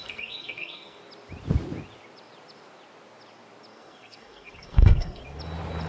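A car door slams shut about four and a half seconds in, the loudest sound here, after a softer thump about one and a half seconds in, while birds chirp. A low steady hum starts just after the slam.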